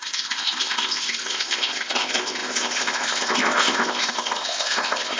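A can of strawberry lemonade poured into a pitcher over ice: a steady splashing pour that begins just after the start and runs on.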